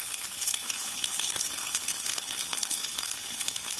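Gas-shielded, wire-fed welding arc of a CRC-Evans M-300C automatic pipe welding bug, crackling and sizzling steadily as it welds along the pipe bevel.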